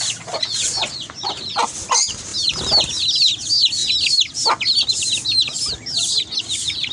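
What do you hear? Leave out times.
A flock of caged small parrots, lovebirds and budgerigars, chattering together: a dense, continuous stream of short, high, rapid chirps, with a few soft knocks in between.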